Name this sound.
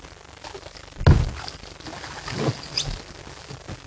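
kayak paddle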